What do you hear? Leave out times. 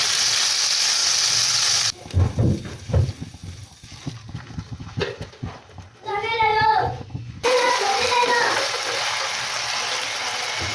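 Chicken chapli kebabs sizzling as they fry in oil on a flat iron tawa.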